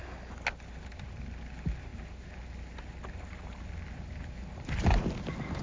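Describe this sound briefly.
A rod and fishing reel are cast and worked from a boat deck.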